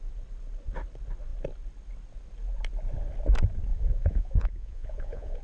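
Muffled underwater sound through a camera's waterproof housing held just below the surface: a low rumble of moving water with several sharp knocks and clicks, the loudest about three and a half seconds in.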